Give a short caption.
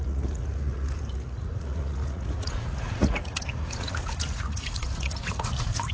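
River water trickling and dripping out of a freshly lifted whitebait net, draining through its fine mesh in many small patters.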